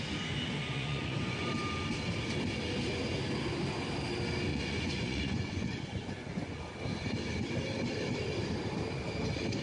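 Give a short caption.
Class 390 Pendolino electric train departing and accelerating past, with a rising whine from its traction motors.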